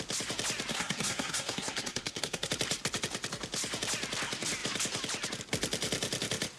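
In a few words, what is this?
gunfire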